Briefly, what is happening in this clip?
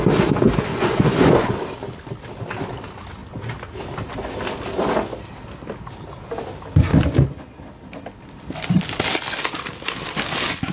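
Plastic bubble-wrap packaging crinkling and rustling in irregular bursts as packages are pulled out of a cardboard shipping box, with a few sharp knocks from the box being handled.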